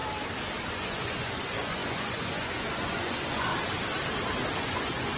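Underground river rushing out of a karst cave mouth over rocks: a steady, even rush of white water.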